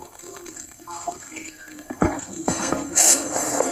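Handling noise: a sharp tap about halfway through, then a few light clicks and a brief rustle as a hand reaches in among small plastic toy figures on a table.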